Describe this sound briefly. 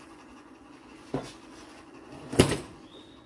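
Knocks of hard objects being handled or set down.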